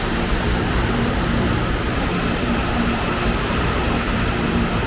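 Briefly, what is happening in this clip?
Electric commuter train running at a station platform: a steady low rumble and hum.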